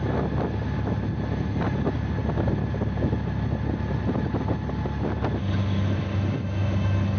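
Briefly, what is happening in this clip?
Riding in a moving auto-rickshaw: its small engine running, with wind and road noise coming in through the open sides.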